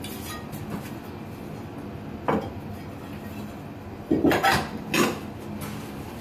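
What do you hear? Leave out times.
A few short clinks and knocks of tile pieces being handled and set against each other at the shelf.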